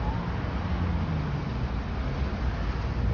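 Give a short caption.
Cars driving across a railroad grade crossing.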